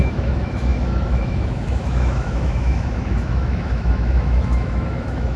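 Reversing alarms on construction machinery beeping in a steady repeating pattern, two beeps of different pitch, about one to two beeps a second, over a continuous low rumble.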